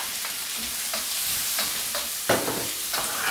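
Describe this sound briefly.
Pieces of pork stomach and bell pepper sizzling in oil in a hot wok while being stir-fried.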